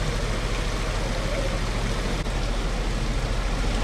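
Floodwater rushing steadily out of a drainage pipe into an open pit.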